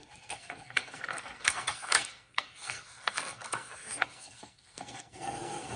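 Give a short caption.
A sheet of vellum being slid and repositioned on a plastic paper trimmer.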